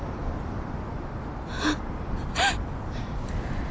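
Two short, sharp intakes of breath from a person, about a second apart near the middle, over faint background hiss.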